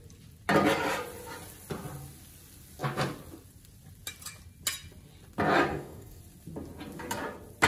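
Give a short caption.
Metal spatulas scraping and turning corn kernels on a steel Blackstone flat-top griddle, in repeated irregular strokes with sizzling between them, ending with the corn scooped off the griddle into a foil pan.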